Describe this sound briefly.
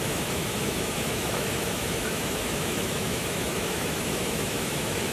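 Wide curtain waterfall pouring onto rocks and a pool: a steady, even rush of falling water.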